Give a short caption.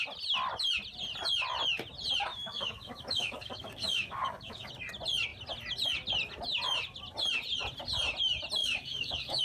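A brood of young chicks peeping continuously, many short, high, falling peeps overlapping one another, with a hen clucking lower now and then underneath.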